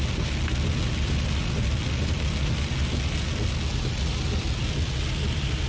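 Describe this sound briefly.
A car driving on a wet road in the rain: a steady low rumble of road and engine noise with an even hiss of tyres and rain on wet pavement.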